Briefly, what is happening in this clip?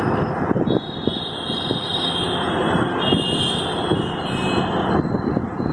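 Steady, fairly loud background rumble and hiss like road traffic or machinery, with a higher hum that comes and goes, and scattered short clicks of laptop keys being pressed.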